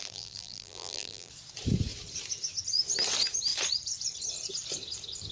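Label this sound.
bird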